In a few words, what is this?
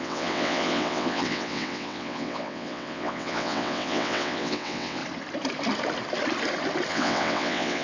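waves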